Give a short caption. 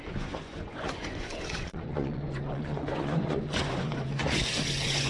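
Wind and water noise around a small open aluminium boat.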